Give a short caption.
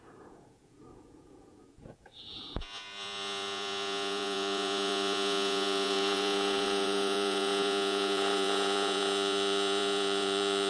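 AC TIG welding arc from a Lincoln Invertec V205-T on AC square wave, buzzing steadily as cast aluminum is welded.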